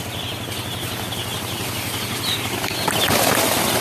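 Two-day-old broiler chicks in a brooder peeping faintly over a low steady hum. A few sharp knocks about three seconds in are the loudest sounds.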